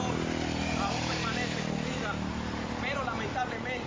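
Small motorcycle passing along the road, its engine running steadily, with people talking in the background.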